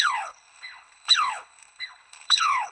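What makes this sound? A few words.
animal call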